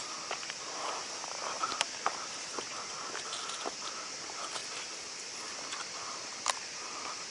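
Steady high-pitched hiss of evening insects, with scattered sharp clicks and taps over it, the loudest about six and a half seconds in.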